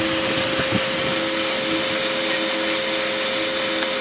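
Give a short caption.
A small motor running with a steady hum and hiss.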